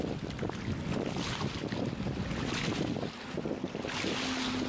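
Small waves lapping and splashing over rocks at the water's edge, with gusting wind buffeting the microphone.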